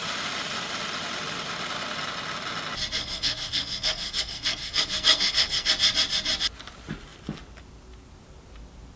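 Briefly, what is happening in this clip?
Power tools cutting a recess into wood, one after another.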